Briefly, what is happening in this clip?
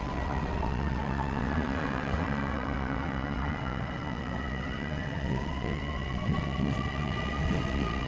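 A train passing.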